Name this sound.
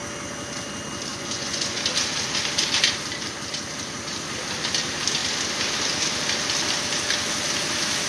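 dump truck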